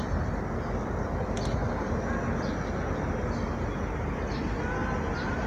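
Steady low rumble of the tug-barge Dorothy Ann–Pathfinder running past at full speed, with a small bird chirping about once a second above it.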